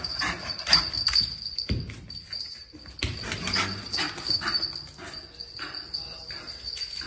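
Footsteps and a small dog's paws crunching and scuffing on grit and debris over a bare concrete floor, in an irregular patter, over a steady high-pitched tone.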